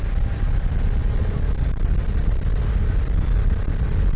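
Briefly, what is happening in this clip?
Repaired old table fan running at full speed, its strong draught blowing on the microphone as a loud, steady low rumble, with a faint motor hum underneath. The motor runs smoothly with no rattle or knocking.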